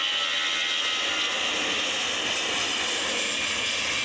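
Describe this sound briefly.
Airbus A320-214's CFM56 turbofan engines at take-off power.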